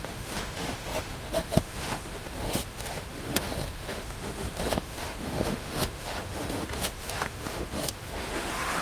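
Dry tinder and thin twigs handled by hand: scratchy rustling and tearing with many small sharp snaps and clicks, and a louder rustle near the end.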